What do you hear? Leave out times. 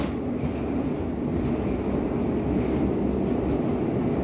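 Metro train car running through the tunnel, heard from inside: a steady, loud rumble of wheels on rail.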